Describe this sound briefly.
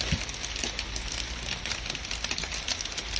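Steady rain falling on garden shrubs, grass and leaves: an even hiss thick with many small drop taps.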